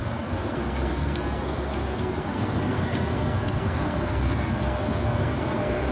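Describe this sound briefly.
Sheffield Supertram tram running with a steady low rumble.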